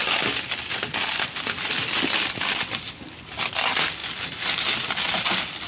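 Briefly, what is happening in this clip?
Clear plastic bag crinkling and rustling in irregular bursts as hands open it and handle the part packed inside.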